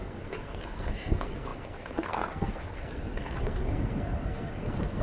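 Shallow seawater sloshing and lapping in a rocky tide pool, with scattered small clicks and ticks and a low rumble of wind on the microphone.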